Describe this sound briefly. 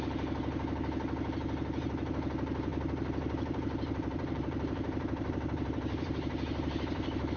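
Boat engine running steadily with an even, rapid chug, loud and unchanging throughout.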